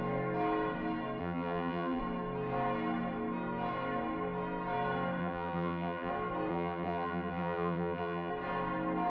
Backyard, Mannheim, Deutschland - Churchbells
Sound of the Bells of the Jesuit Church recorded in a backyard close by. Recorded with a Sound Devices 702 field recorder and a modified Crown - SASS setup incorporating two Sennheiser mkh 20 microphones.